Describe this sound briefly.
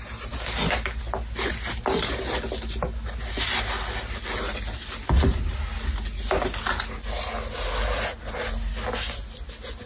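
White cotton-gloved hands handling a pair of Adidas AE 1 basketball shoes: soft rubbing and scraping on the knit upper and rubbery sole, with scattered light taps and clicks, over a low steady hum.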